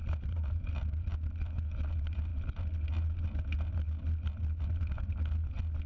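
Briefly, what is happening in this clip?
Riding noise picked up by a GoPro mounted on a mountain bike rolling over a rough dirt and gravel track: a loud, steady low rumble of wind and vibration, dotted with small rattles and knocks from the bumps.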